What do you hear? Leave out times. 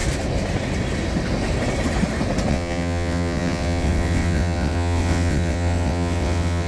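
A mixed freight train of tank cars, boxcars and covered hoppers rolling past: a steady rumble of steel wheels on the rails, with a few clicks over the rail joints.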